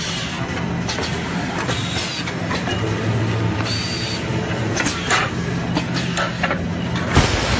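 Toilet roll rewinding and wrapping machinery running: a steady low hum with repeated sharp clacks and a few short bursts of hissing noise.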